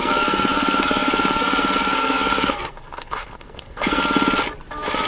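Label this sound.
sewing machine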